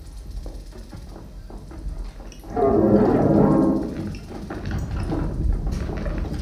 cologne, deutz mülheimer str, gebäude, visual sound festival, michael vorfeld - koeln, deutz mülheimer str, gebäude 9, visual sound festival, die schrauber
soundmap nrw: social ambiences/ listen to the people - in & outdoor nearfield recordings